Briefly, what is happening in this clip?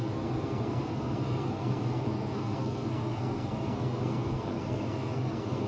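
A steady low hum and rumble holding several constant tones.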